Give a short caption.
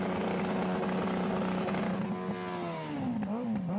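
Suzuki Hayabusa's inline-four engine revved up and held at high, steady revs during a burnout, the rear tyre spinning on the cobblestones.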